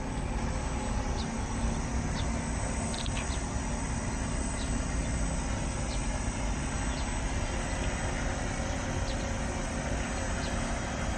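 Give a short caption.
A radio-controlled model ferry's drive motors running steadily as it cruises, giving a faint continuous hum over a steady low outdoor rumble.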